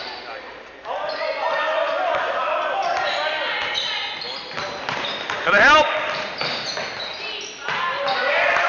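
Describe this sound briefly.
A basketball bouncing on a hardwood gym floor.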